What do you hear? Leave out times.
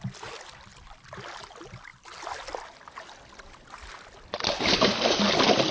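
Light lapping and trickling of shallow lake water.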